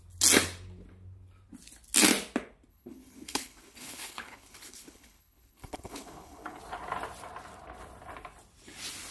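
Soft white foam packing wrap being handled and pulled off by hand, rustling and crinkling, with two louder rustles in the first few seconds and quieter rustling after.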